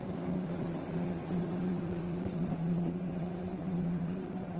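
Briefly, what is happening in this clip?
Diesel passenger train's engine running with a steady drone that slowly fades away.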